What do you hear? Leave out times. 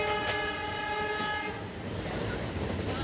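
Passenger train running with a steady rumble and clatter of wheels on the rails, heard from the open coach door.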